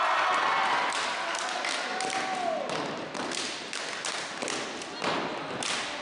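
Crowd cheering that dies away, then a run of sharp claps and stomps from a dance group stepping out a rhythm on a gym floor, roughly two a second with some quick doubles. A short falling voice call comes a little over two seconds in.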